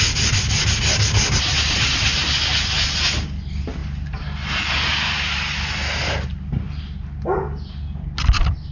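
Abrasive scour pad scrubbing a rusty, oil-wetted steel workbench top in fast back-and-forth strokes, about five a second, stopping about three seconds in. A paper towel then wipes across the surface for about two seconds, and a single sharp knock comes near the end.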